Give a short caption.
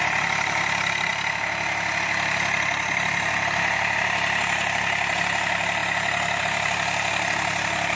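Eicher tractor's diesel engine running steadily under load as it pulls a PTO-driven rotavator through dry soil. The engine note stays even throughout, with a constant mechanical whirr above it.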